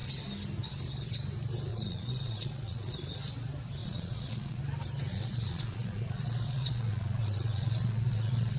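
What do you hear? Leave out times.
Outdoor ambience.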